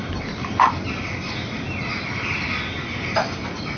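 A small cardboard gift box being opened by hand: one sharp click about a second in, the loudest sound, and a softer click near the end as the lid comes off. Under it runs faint, steady chirping room ambience.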